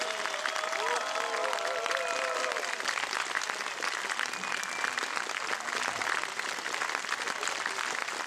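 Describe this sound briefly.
Audience applauding steadily, with a few voices calling out over the clapping a couple of times.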